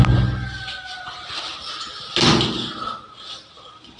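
Wooden door knocked against its frame while it is being repaired: two sharp loud knocks right at the start with a brief ringing after them, then two softer knocks later.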